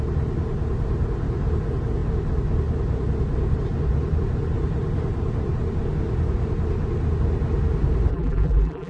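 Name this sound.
dump truck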